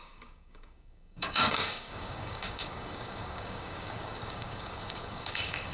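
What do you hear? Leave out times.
A few light plastic clicks.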